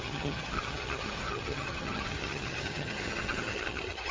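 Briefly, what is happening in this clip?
Electric RC crawler trucks driving through mud, their motors and geared drivetrains whining steadily.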